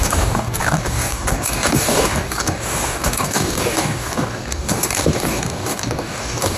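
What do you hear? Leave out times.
Metal hardware on a lineman's climbing harness jangling and clicking, with irregular knocks, as a man climbs a wooden utility pole on gaffs and a pole strap.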